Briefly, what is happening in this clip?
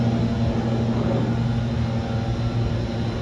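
Aircraft passing overhead: steady engine noise with a low hum under it.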